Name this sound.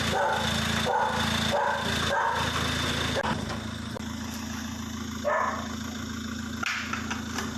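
dog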